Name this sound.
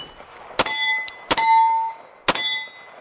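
pistol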